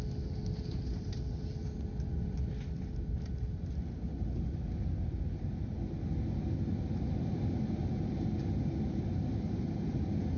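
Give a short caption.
Airliner cabin noise during landing and the runway roll: a loud, steady low rumble of engines and wheels on the runway.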